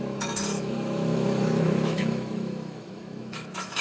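An engine hum swells to its loudest about midway and then fades, like a passing vehicle. Sharp metal clicks come early, and a cluster of clacks near the end as a steel C-clamp is set on the table-saw top.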